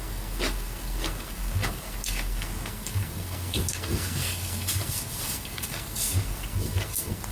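Close-miked chewing of a mouthful of taco salad with crunchy Doritos chips: irregular crisp crunches mixed with wet chewing, over a steady low hum.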